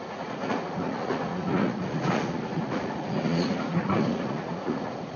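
Ride noise inside a moving GO Transit commuter train car: a steady rumble of steel wheels on the rails, with a few sharp, irregular clacks from the track in the middle.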